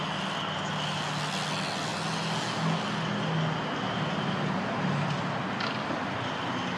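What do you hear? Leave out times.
Steady roar of highway traffic.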